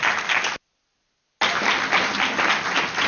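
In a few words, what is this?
audience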